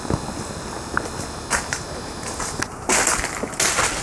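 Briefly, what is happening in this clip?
Footsteps of a person walking, an irregular run of steps and scuffs, with a few sharper knocks and rustles from the handheld camera being moved.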